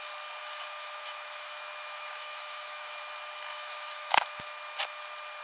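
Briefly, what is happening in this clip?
Fast scratching and rubbing of a pencil and a chisel-tip marker on grid paper over a steady high hum.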